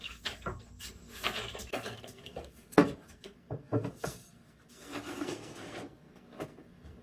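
Cat litter being cleaned out of a plastic litter box: scraping and rubbing with a string of knocks against the box, the loudest a sharp knock about two and a half seconds in, and a longer scrape a couple of seconds later.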